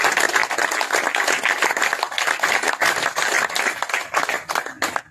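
A group of people clapping in applause, a dense patter of hand claps that stops abruptly near the end.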